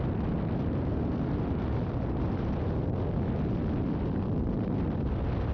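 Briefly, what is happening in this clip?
Aerolite 103 ultralight in flight: its two-stroke pusher engine running steadily under heavy wind rush on the open-cockpit microphone, at an even level throughout.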